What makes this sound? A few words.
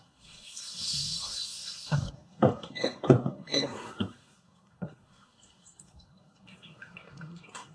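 water pouring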